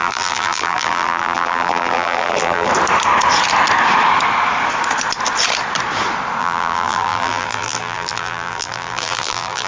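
Shotgun shells being pushed one after another into the magazine of a camouflage-wrapped shotgun: a string of sharp, irregular metallic clicks and scrapes. A swell of rustling handling noise fills the first half.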